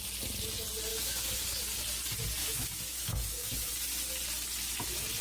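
Green beans frying in a pan on the stove, sizzling steadily, with a knock about three seconds in as a knife and carving fork work through a roast chicken on a wooden cutting board.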